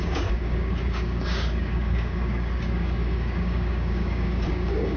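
Steady low hum of a machine running in the room, with a sharp click about half a second in and a couple of fainter ticks as the plastic water bottle and feeding syringe are handled.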